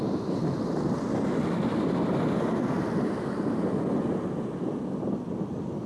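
Wind buffeting the microphone of a bicycle-mounted camera while riding, with a car overtaking and pulling away ahead about one and a half seconds in.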